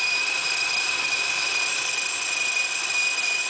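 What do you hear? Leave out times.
2001 Roush Mustang GT's V8 idling with a Paxton Novi 1000 centrifugal supercharger, whose steady high-pitched whine sits over the engine's low running.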